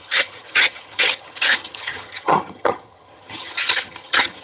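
Hand-twisted pepper mill grinding pepper: a steady run of short, gritty crunching strokes, about two a second, with a brief pause a little past the middle.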